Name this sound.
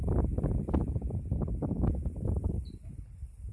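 wind noise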